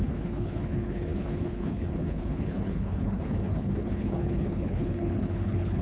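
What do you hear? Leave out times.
Loaded freight rock train rolling through a grade crossing, with the rear distributed-power locomotive, a Union Pacific SD70ACE, running with a steady engine drone over the rumble of the cars.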